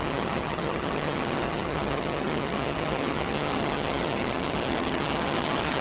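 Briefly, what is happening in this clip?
Rolling surf breaking and washing on a shingle beach.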